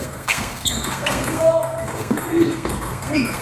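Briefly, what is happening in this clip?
Table tennis balls being struck with rubber paddles and bouncing on the table in a fast multiball drill, one sharp click after another, under a person talking throughout.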